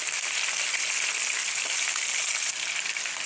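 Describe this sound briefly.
Flour-dredged smelt frying in hot oil in a frying pan: a steady sizzle dotted with small crackles and pops.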